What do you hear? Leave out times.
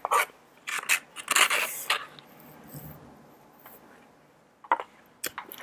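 Close-up eating sounds: soup sipped from a takeout bowl and eaten with a plastic spoon, with chewing, coming in short irregular bursts with quiet gaps between.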